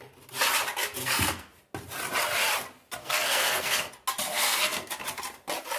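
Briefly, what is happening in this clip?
Hand scraper scraping old whitewash and plaster off a wall in quick, repeated rasping strokes, with a couple of short pauses.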